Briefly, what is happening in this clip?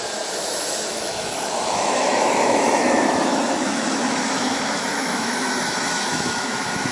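Small jet turbine of a Freewing F-22 RC model jet running as the plane taxis, a whine that rises and falls with the throttle over a steady rushing hiss.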